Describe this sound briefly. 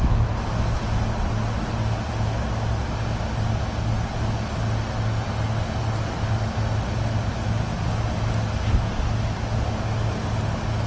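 Car being driven: a steady low engine and road rumble, with a few brief bumps late on.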